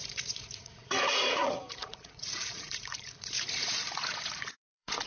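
Water splashing and sloshing in a plastic bucket as potatoes are tipped in and then swished and rubbed by hand to wash them, with a brief louder clatter about a second in.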